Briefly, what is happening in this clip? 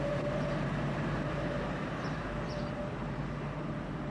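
A diesel locomotive running on its own passes by. Its engine hum.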